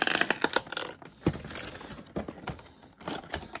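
Cardboard packaging being handled as a box insert flap is opened: a quick run of clicks in the first second, then scattered light taps and a knock.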